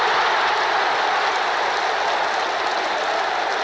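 Large football stadium crowd roaring and cheering a home-side goal, a loud, steady wall of sound.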